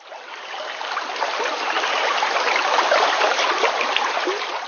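Running stream water, a steady rushing wash that fades in over the first second or so and cuts off abruptly at the end.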